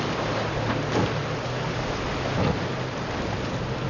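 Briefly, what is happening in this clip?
Outboard boat engine running steadily under the rush of breaking waves and spray, with wind buffeting the microphone and a few short thumps.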